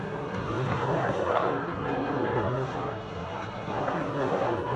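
Airplane engine noise from aircraft flying past: a dense rushing sound that swells and eases a few times.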